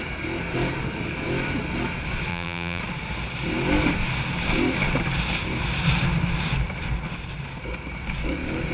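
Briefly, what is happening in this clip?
ATV engine running under load with heavy wind on the microphone.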